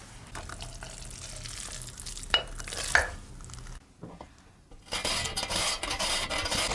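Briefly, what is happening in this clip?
Close-miked food-prep handling sounds: scattered light clicks and taps of glass bowls and gloved hands.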